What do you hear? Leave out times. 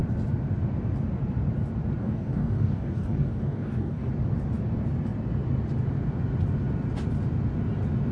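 Steady, deep cabin noise of a passenger airliner in flight, shortly after takeoff: engine and airflow noise with no change through the whole stretch.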